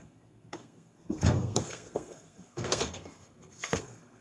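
Handling noise: a few knocks and rustles as objects are picked up and moved about close to a phone's microphone, the loudest about one and a half seconds in and near three seconds.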